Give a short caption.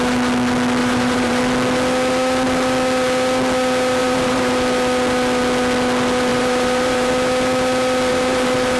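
Electric motor and propeller of a Tidewater RC seaplane, recorded by its onboard camera in flight: a steady, loud buzzing drone over a rush of wind.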